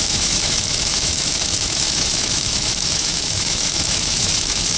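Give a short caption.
Heavy rain beating on a car's windshield and roof, with steady road and tyre noise underneath, heard from inside the moving car.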